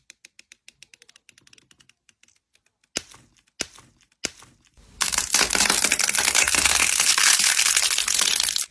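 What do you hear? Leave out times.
Slime being squeezed, pressed and pulled apart by hand, giving dense crackly popping and sticky tearing.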